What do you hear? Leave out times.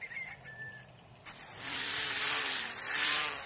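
Cordless electric string trimmer running, its motor humming steadily.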